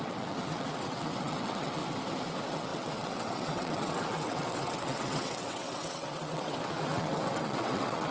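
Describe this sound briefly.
Hornby Dublo 00-gauge model locomotives and coaches running on metal track, a steady mechanical running noise of motors and wheels.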